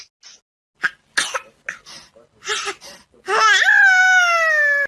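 A domestic cat giving one long, drawn-out meow that slides down in pitch, about three and a half seconds in, after a few short, sharp sounds.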